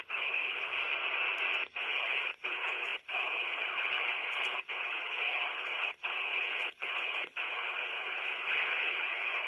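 Steady hiss from a Quansheng UV-K6 handheld's speaker, tuned to an empty 40-metre band in LSB with no station coming through. It drops out briefly about eight times as the frequency is stepped.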